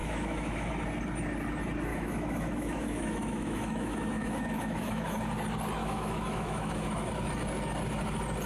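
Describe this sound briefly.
Generac 27 kVA generator set's engine running steadily with a constant low hum.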